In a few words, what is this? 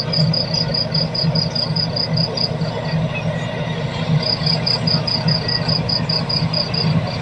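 cricket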